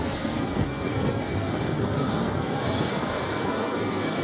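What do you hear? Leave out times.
Turbofan engines of an Antonov An-124 cargo jet running steadily on the ground: an even rush with a steady high whine.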